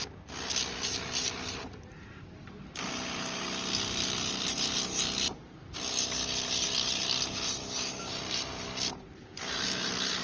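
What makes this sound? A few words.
water spray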